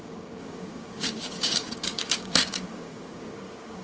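Small wooden beads rattling and clicking against a clear plastic bead tray as fingers pick through them: a quick cluster of sharp clicks starting a little over a second in and stopping near the three-second mark.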